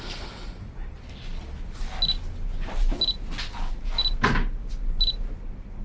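Camera self-timer beeping once a second, short high beeps counting down to the shot, starting about one and a half seconds in. Faint rustles and knocks of people settling into position between the beeps.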